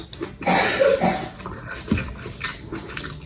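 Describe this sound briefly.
A person chewing food close to the microphone.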